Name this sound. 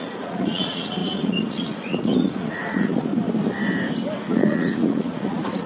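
voices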